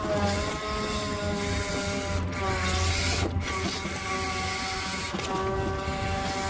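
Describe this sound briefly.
Diesel engine and hydraulic pump of a 5-ton grapple-crane truck running under load as the crane boom and grapple work, a steady whining drone whose pitch steps up and down a couple of times as the crane moves.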